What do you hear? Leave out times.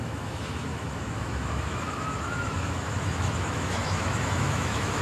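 Outdoor city ambience: a steady low rumble of distant traffic with a noisy hiss, slowly growing louder.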